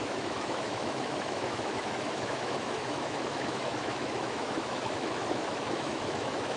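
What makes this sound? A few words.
stream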